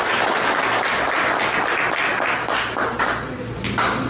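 Audience applauding: dense clapping that thins out and dies away about three seconds in, with a last scattered clap or two.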